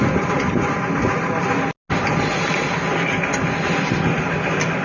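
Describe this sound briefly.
A steady mechanical hum, like a running engine, with a few sharp taps.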